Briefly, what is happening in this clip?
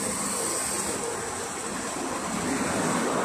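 LiAZ-5280 trolleybus passing close and drawing in to the stop: a steady rush of tyre and running noise that grows louder.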